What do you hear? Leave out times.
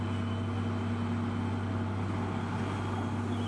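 Komatsu D58E bulldozer's diesel engine running steadily under load while it pushes and spreads soil.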